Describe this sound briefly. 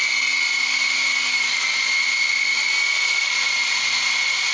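Small electric coaxial RC model helicopter hovering: its motors and rotors give a steady high-pitched whine that dips briefly in pitch a few times as the throttle is adjusted.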